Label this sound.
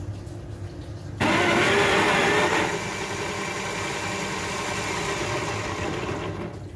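coffee grinder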